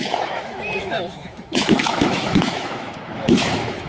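Blank gunfire from re-enactors' rifles in a mock battle: irregular single cracks, each ringing out with an echo, with several in quick succession about two seconds in and one more near the end.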